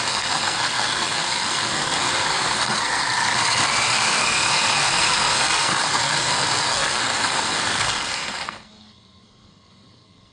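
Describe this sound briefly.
Brushless electric motor spinning a three-speed model-car gearbox and the raised wheels in first gear, a steady electric whir.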